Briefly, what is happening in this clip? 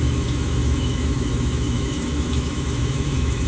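Bathroom sink faucet left running in a thin stream, the water splashing steadily into the basin near the drain.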